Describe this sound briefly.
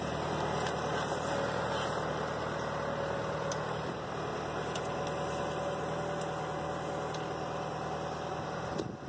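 Kubota M8540 Narrow tractor's diesel engine running steadily, pulling a row cultivator through vineyard soil.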